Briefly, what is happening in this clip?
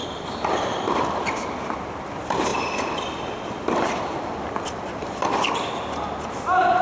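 Tennis balls struck by rackets in a baseline rally in an indoor arena.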